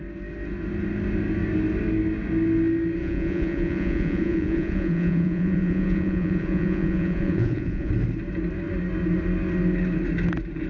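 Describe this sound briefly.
Mazda MX-5 race car's four-cylinder engine at racing speed, heard from inside the cockpit. The engine note climbs steadily and drops back at each gear change, several times over.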